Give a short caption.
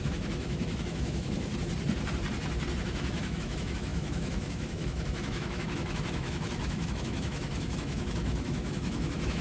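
Hands scrubbing shampoo lather through hair and scalp.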